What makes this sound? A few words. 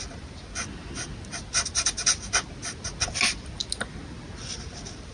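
marker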